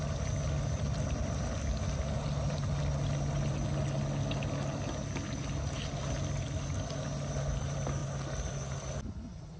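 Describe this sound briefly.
Chicken wings and drumsticks sizzling as they fry in hot oil in a pan, turned with a wooden spatula.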